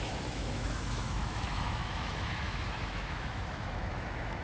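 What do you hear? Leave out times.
Traffic on a rain-wet street.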